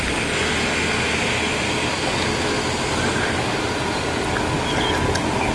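Car driving along a street: a steady mix of engine, tyre and wind noise.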